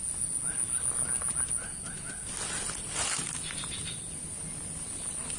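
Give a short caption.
Steady high-pitched drone of insects in swampy scrub, pulsing slightly.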